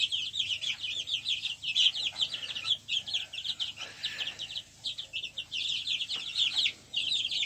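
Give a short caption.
A flock of young chickens peeping: a busy, continuous stream of short, high chirps from several birds at once.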